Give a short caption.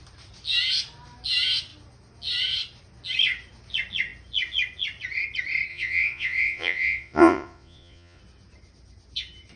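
Sparrows chirping through a television speaker, in single short high chirps and quick rattling runs of calls.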